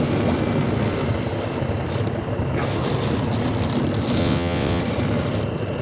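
Small fishing boat's engine running steadily, with a brief knock about two and a half seconds in and a sharper knock at the end.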